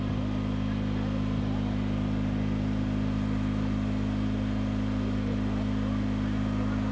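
An engine running steadily at one even speed, a constant low hum with a few overtones.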